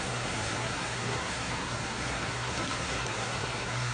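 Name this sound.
background hum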